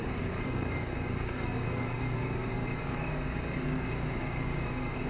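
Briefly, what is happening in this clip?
Steady low hum of a Seoul Line 2 subway train standing at the platform with its doors open, heard along the subway platform.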